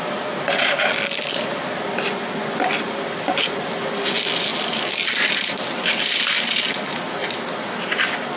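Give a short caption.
Light handling noises: a clear plastic container knocking and scraping against paper, with scattered small clicks and brief rustles.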